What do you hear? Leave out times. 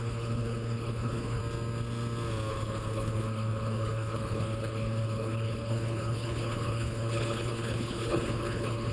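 A model plane's motor and propeller, heard from a camera mounted on the plane.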